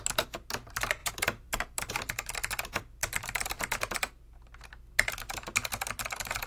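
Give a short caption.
Fast, continuous typing on a Dell AT101 keyboard with click-modded black Alps SKCM switches: dense, crisp clicky keystrokes.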